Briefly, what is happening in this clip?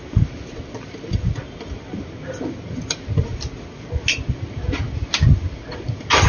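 Hand tools clinking and tapping on a scooter engine's metal crankcase while the oil pump is being unscrewed: scattered short sharp metal clicks and knocks at irregular intervals.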